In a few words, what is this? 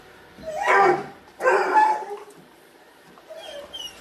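dog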